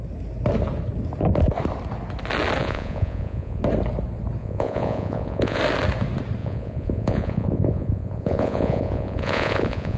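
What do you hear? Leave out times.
Fireworks going off repeatedly: many sharp bangs and pops.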